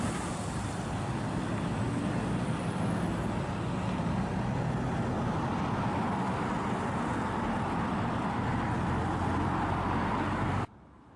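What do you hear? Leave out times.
Heavy lorry's diesel engine and tyres, loud and steady, as the truck drives off down the road.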